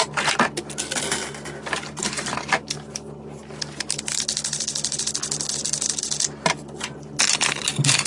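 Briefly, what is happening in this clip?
Hands handling a cardboard shotgun box and the parts of a Benelli M2 SP: irregular rustling and crinkling of packaging, scraping, and small metal clicks and knocks as parts are taken out and fitted.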